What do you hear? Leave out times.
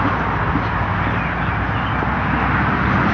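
Steady outdoor background noise with a faint low hum, broken by a few short sharp clicks.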